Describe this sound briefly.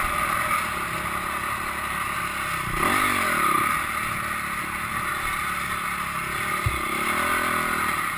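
Dirt bike engine revving up and down as it is ridden along a rough, rutted trail.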